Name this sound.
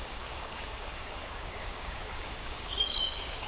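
birds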